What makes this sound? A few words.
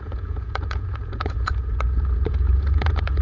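rain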